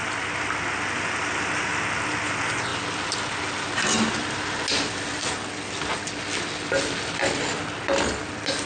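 Spinach and carrot stir-fry sizzling in a hot dark pan. About three seconds in the hiss fades, and a wooden spatula knocks and scrapes against the pan about eight times as the greens are tossed.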